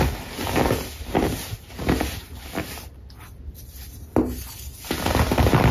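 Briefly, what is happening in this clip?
Dyed, moulded baking soda blocks crushed and crumbled by hand into powder.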